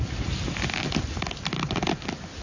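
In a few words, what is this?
fabric rustling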